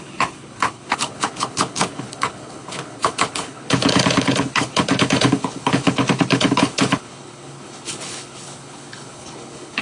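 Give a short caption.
Kitchen knife chopping chillies and other vegetables on a wooden cutting board.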